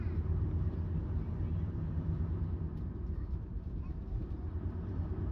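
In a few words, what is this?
bus engine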